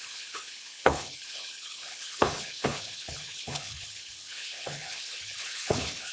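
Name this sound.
stir-frying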